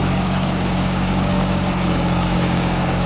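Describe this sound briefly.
New Holland four-wheel-drive tractor's diesel engine running steadily, its speed drifting slightly up and down now and then.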